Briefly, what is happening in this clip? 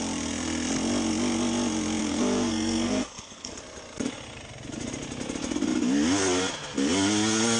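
KTM enduro motorcycle engine revving hard and repeatedly rising and falling in pitch, under load on a steep, leaf-covered climb.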